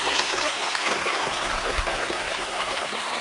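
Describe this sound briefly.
A small waterfall trickling and splashing down a rock face into a shallow pool: a steady hiss of falling water that grows slightly fainter.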